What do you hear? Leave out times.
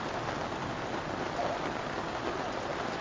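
Steady rain falling, heard from under a canopy.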